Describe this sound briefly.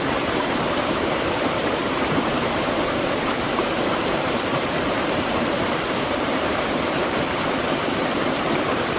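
Small waterfall pouring over rocks into a pool: a steady, unbroken rush and splash of falling water.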